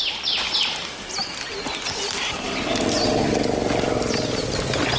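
Asian elephant giving a low, pulsing rumble that starts about halfway through and grows louder. Near the start, birds call with three quick falling chirps.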